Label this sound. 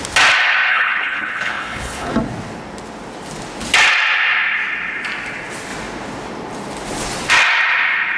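wooden staff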